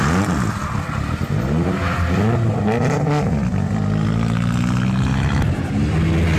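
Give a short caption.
Drift cars on track, their engines revving up and down again and again as they slide past, with tyres skidding.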